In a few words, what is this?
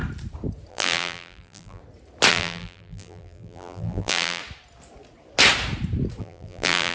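whip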